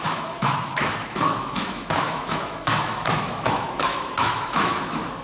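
A horse's hoofbeats on a hard indoor floor in a quick, even rhythm of about four to five strikes a second.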